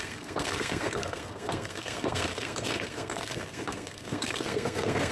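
A hand tool swung at a rock column, striking rock about twice a second with sharp metallic clinks and smaller clicks of broken rock between the blows.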